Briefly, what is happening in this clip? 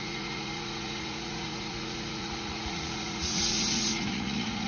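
Vacuum pump running with a steady hum while it degasses freshly mixed silicone in a vacuum chamber. A few short hisses of air break in, the longest late on, as the valve is worked to keep the silicone from foaming over the container.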